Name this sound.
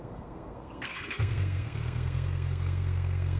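motorcycle engine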